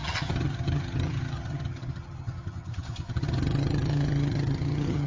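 Small motorbike engine running as the bike pulls away, uneven at first and then steadier and louder from about three and a half seconds in.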